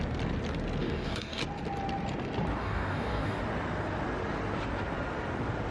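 Steady rumble of a road vehicle's engine and road noise, with two sharp clicks about one and a half seconds in.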